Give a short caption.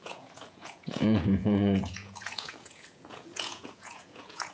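Close-miked eating: crunching bites into crispy fried broast chicken and wet chewing, with many small crackles. A short voiced sound.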